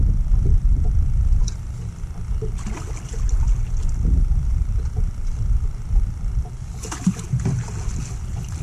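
Wind buffeting the microphone in a steady low rumble, with two brief noisy bursts about two and a half and six and a half seconds in.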